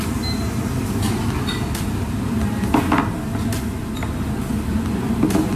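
Steady low rumble of restaurant background noise, with a brief louder knock about two and a half seconds in and a fainter one near the end.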